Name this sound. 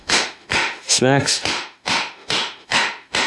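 hammer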